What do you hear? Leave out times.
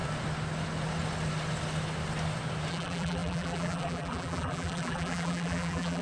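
John Deere T670i combine harvester running steadily while cutting flat oats: a constant engine hum under an even rush of threshing and header machinery noise.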